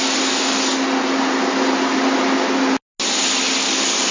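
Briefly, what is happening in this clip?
Air-fed gravity-feed paint spray gun hissing in repeated passes, the hiss starting and stopping with each trigger pull, over a steady hum from the paint booth's air system.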